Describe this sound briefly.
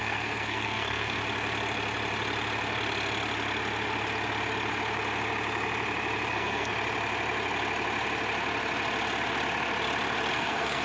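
Swaraj 963 FE tractor's diesel engine running steadily under load as it pulls a PTO-driven Landforce super seeder through a field, the seeder's rotor working the soil.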